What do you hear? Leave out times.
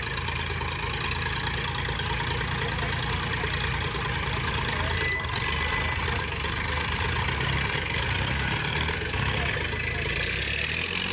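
Diesel tractor engines in a tochan tug-of-war, chained back to back and pulling against each other. The engine runs steadily.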